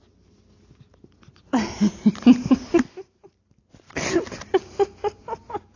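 Close rustling and scraping of a Pomeranian puppy's fur against the phone's microphone, in two loud bouts with scattered clicks and a few short squeaks mixed into the second.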